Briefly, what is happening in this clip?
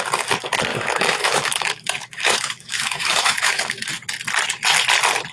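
Crinkling and rustling of jewelry packaging being handled: a continuous run of irregular crackles.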